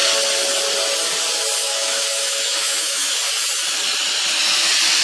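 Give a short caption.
A power tool sanding a car rim: a steady, hissy rasp of abrasive on metal.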